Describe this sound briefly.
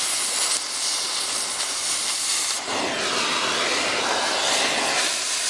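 Oxy-fuel cutting torch hissing steadily as its jet burns through thick steel plate.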